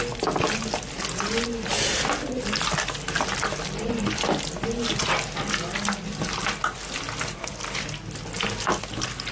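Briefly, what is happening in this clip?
A hand squishing and mixing raw chicken pieces in a wet yogurt-and-vinegar spice marinade in a bowl: soft, irregular wet squelching with a few short sharp clicks.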